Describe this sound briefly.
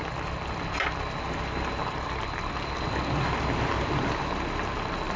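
A pot of moonfish and okra in vinegar broth simmering, with a steady bubbling hiss.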